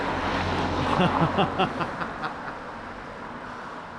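A road vehicle passing on the street, loudest in the first two seconds and then fading away, with a few short laughs about a second in.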